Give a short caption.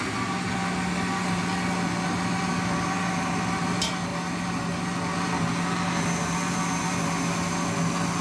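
Electric countertop blender running steadily, blending a thin milky drink, its motor hum holding one steady pitch.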